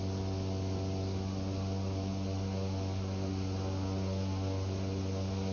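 Airboat engine and large air propeller running steadily at speed, a constant low drone.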